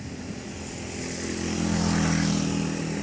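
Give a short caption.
Airplane flying overhead.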